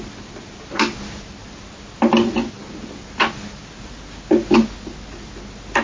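Sharp plastic clicks, several of them roughly a second apart and some in close pairs, as a screwdriver turns the corner fasteners of a plastic electrical panel's front cover to perpendicular to release it.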